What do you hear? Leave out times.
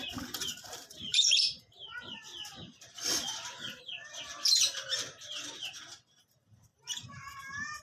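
Lutino peach-faced lovebirds chattering: many shrill, high chirps and squeaks in repeated quick clusters.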